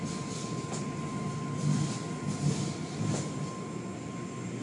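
Automatic car wash tunnel machinery running: water spray hissing in surges over a low rumble of brushes and motors, with a steady high whine.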